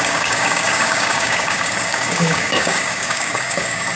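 Green beans and meatballs cooking in a pan over a gas flame, giving a steady sizzle. A wooden spoon stirs them and clicks sharply against the pan a couple of times in the second half.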